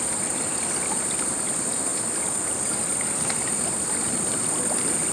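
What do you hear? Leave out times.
Steady rush of flowing river water, with a continuous high-pitched drone of insects over it.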